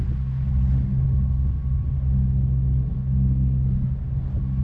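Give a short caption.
A sailboat's inboard engine running steadily as the boat motors under way, with water noise along the hull.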